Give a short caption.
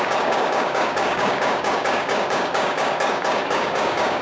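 Sustained automatic gunfire: rapid shots in long bursts.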